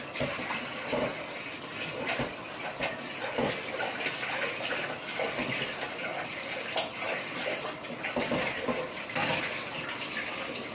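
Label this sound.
frying pan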